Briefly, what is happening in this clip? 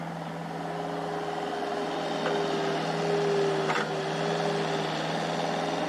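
Excavator diesel engines running while digging, the engine note rising and falling with the work.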